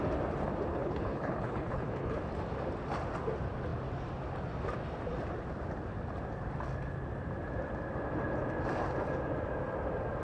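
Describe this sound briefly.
Steady outdoor ambience with a low engine hum and a few light knocks.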